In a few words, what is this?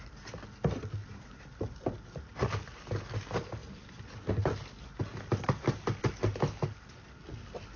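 plastic container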